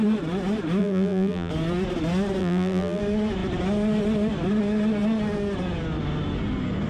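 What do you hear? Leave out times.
2022 KTM 125 two-stroke motocross engine revving hard, its pitch rising and falling with the throttle and gear changes.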